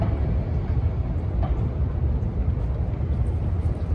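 City street ambience: a steady low rumble of traffic with faint scattered higher sounds over it.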